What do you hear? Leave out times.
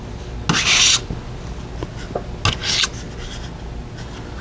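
Metal squeegee scraping solder paste across a metal PCB stencil in about five short strokes.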